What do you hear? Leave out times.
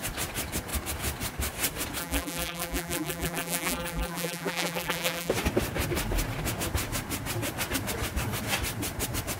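Hand brush sweeping dirt across a fabric mattress top into a plastic dustpan: quick, repeated bristle strokes, faint, with an occasional sharper knock.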